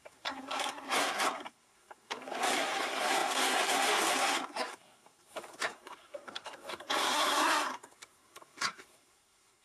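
Domestic sewing machine stitching a seam through cotton patchwork in stop-start runs: a couple of short bursts, then a steady run of about two seconds, then another short run, with small clicks in the pauses between.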